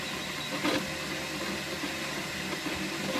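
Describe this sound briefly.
Flashforge Dreamer 3D printer running a print: its stepper motors whir in shifting tones as the nozzle moves back and forth laying down layers, over a steady hum.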